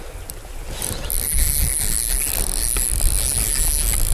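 Wind rumbling on the microphone beside a small flowing stream, with a steady high-pitched insect drone coming in about a second in.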